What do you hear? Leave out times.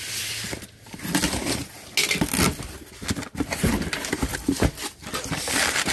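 Box cutter slicing through the packing tape on a cardboard box, a run of irregular tearing and scraping strokes.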